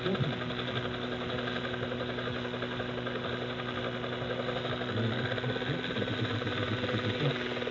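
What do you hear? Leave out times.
A large electric radio-controlled Bell AH-1F Cobra scale helicopter, with a 3.25 m main rotor, running on the ground with its rotor turning before lift-off. It gives a steady mechanical hum from the electric motor and rotor drive, at an even pitch.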